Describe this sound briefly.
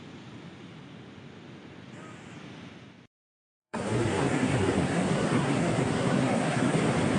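Steady rushing noise of heavy rain and the swollen, fast-flowing river below the suspension bridge.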